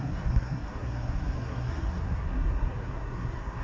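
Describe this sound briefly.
Road traffic noise with wind rumbling on the microphone.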